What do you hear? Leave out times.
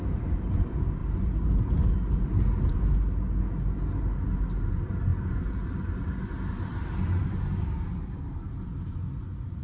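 Opel Astra H driving, with a steady low rumble of engine and road noise.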